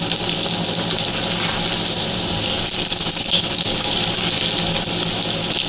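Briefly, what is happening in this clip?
Batter-coated potato fritters (batata vada) deep-frying in hot oil.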